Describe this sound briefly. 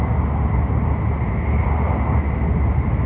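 Hokuriku Shinkansen train running at speed, heard inside the passenger cabin: a steady running noise heaviest in the low end, with a faint high steady tone.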